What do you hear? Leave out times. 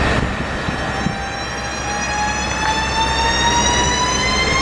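ZSSK class 671 double-deck electric multiple unit pulling away from a standstill.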